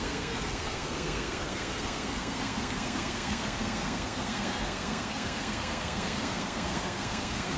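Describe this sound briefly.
Steady rushing of a waterfall and a river running over rocks.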